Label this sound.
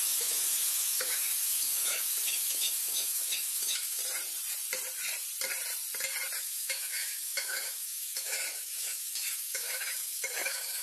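frying food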